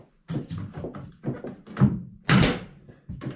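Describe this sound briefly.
Nail gun firing into a painted 1x8 pine ceiling plank held against wooden framing: a series of sharp knocks.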